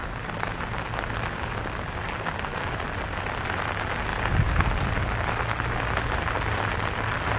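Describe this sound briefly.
Light rain falling.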